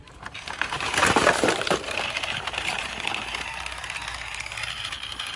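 Clattering and rattling of small hard objects, densest about a half to one and a half seconds in, settling into a steady rattle.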